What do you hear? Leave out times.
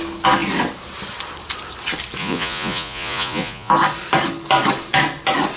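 Instant noodles and sauce sizzling in a hot cast iron wok while a wooden spatula stirs and scrapes them around the pan in quick, irregular strokes, some with a short squeak. This is the stir-fry stage, cooking the noodles in their sauce until it thickens.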